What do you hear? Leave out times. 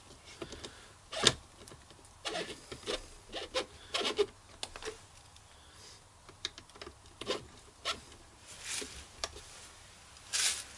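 Irregular light clicks, taps and knocks of hand work as a T25 Torx T-handle driver undoes the screws holding a motorcycle's lower plastic fairing, with a few sharper knocks among them.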